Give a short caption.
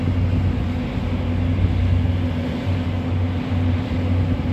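Volvo EC210B LC excavator's six-cylinder diesel engine and hydraulics working steadily under load while the bucket digs, a loud constant drone with a deep hum.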